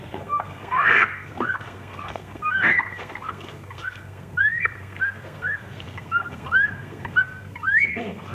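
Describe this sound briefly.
Chimpanzee calling.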